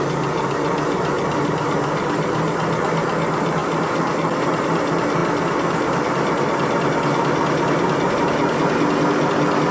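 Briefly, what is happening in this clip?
Napkin paper folding machine running: a steady, dense mechanical hum and rattle that grows gradually louder as the motor speed is turned up on its control panel.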